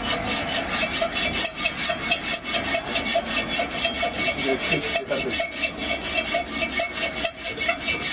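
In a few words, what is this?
hacksaw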